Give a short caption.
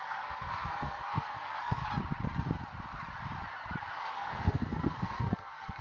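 A large mixed flock of cranes and geese calling in flight: a dense, unbroken chorus of many overlapping honks and calls. Gusts of low wind rumble on the microphone come and go underneath.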